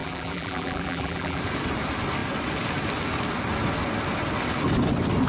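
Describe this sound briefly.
A car driving, heard from a camera mounted under the body beside the rear wheel: a steady rush of tyre and road noise whose loudness shifts and drops suddenly several times.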